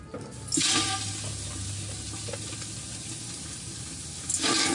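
Meat pieces going into hot oil in a pot over a wood fire, sizzling loudly at once about a second in and again near the end, with a steady sizzle between.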